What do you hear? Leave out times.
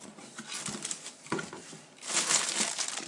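Plastic packaging and padding crinkling and cardboard box flaps rustling as hands unpack a box, in irregular bursts.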